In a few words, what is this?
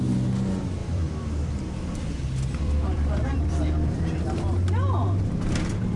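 bus engine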